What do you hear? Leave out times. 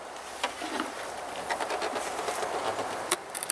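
Beehive covers knocking and scraping as they are lifted off the hive.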